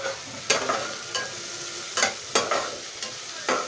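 Spatula stirring chopped onions, tomatoes and chillies in a kadai, with about six sharp scrapes and knocks of the spatula against the pan over a faint sizzle of frying.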